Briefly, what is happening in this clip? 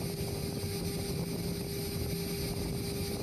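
CNC engraving machine spindle running steadily, its fine engraving bit cutting into an aluminium composite panel (ACP): a constant tone over a steady hiss.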